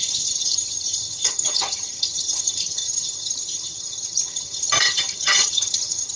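Oil sizzling faintly as pumpkin cheese croquettes deep-fry in a pan, with a few light taps of a slotted spatula. About four and a half seconds in come two sharp clinks as the spatula is set down in a glass dish, and a dull thump right at the end.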